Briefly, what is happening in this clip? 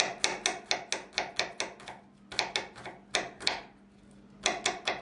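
Kitchen knife chopping garlic cloves on a wooden cutting board, each cut a sharp click of the blade on the board. A few single cuts come first.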